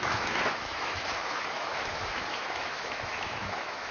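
Audience applauding: steady clapping from a seated crowd that starts a moment in and holds at an even level.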